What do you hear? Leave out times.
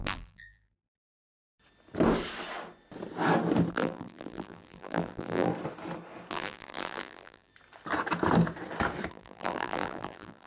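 Unpacking a cardboard box: irregular rustling and crinkling of cardboard and plastic packaging, with several sharp thuds as the contents are set down on a wooden table.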